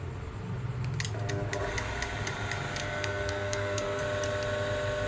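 Oil-bath sliding gate opener motor running, a steady whine with regular ticking about four times a second; it starts about half a second in and cuts off abruptly shortly before the end.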